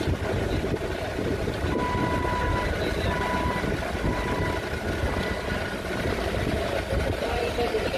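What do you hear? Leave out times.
Forklift engines running steadily in a training yard.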